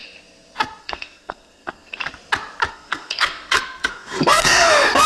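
A rolling pin knocked in a quick run of sharp knocks, about three a second, followed near the end by a short burst of laughter.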